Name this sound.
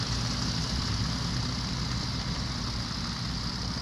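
locomotive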